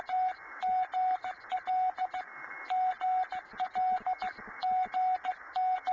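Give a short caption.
Morse code (CW) received on an HF amateur transceiver tuned in the 15-metre band: a single steady beep keyed on and off in quick dots and dashes, over band hiss and static from the receiver's speaker.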